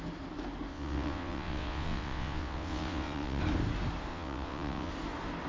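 Wind buffeting the microphone of a moving GoPro action camera over a steady low rumble of road noise; it grows louder about a second in, with stronger gusts near the middle and end.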